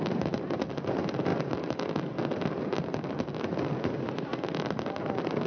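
Fireworks display: a dense, irregular run of sharp bangs and crackles, several a second, over a continuous din.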